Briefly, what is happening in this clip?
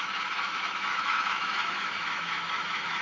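Model diesel locomotive's sound decoder (ESU LokSound micro) playing a steady diesel engine running sound through a tiny 13 mm speaker as the Bachmann 45-tonner moves along the track.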